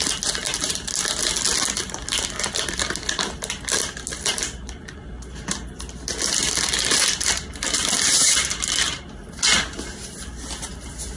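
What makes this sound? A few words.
plastic bag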